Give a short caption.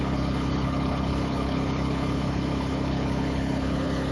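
Ryobi RYi2300 inverter generator's single-cylinder four-stroke engine running under load from a 1500-watt space heater.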